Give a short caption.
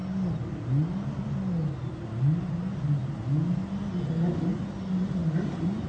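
Jet ski engine revving up and down over and over as it runs through floodwater, over a steady rushing noise.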